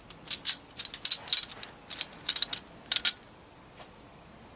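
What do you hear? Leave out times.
Aluminium antenna tubing and its bracket hardware clinking and rattling as the assembly is handled: scattered clusters of light, sharp metallic clicks.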